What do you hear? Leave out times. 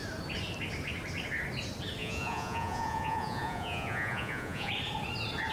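Several songbirds singing at once: a dense chorus of short overlapping chirps, whistles and trills.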